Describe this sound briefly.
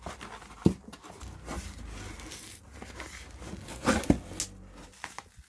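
A cardboard shipping box being torn open along its tear strip.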